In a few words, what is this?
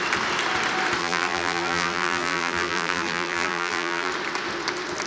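applause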